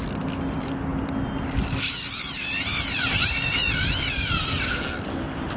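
Steady low engine hum and rumble. About one and a half seconds in, a warbling high-pitched squeal wavers up and down for about three seconds.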